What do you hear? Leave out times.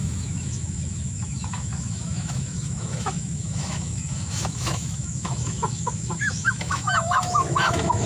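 Domestic chickens clucking and a rooster crowing at intervals, with a few sharp taps in between.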